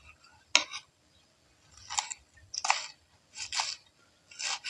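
Kitchen knife slicing through a bunch of green onions on a wooden cutting board: short crisp crunches about once a second, with a single sharp click about a second in.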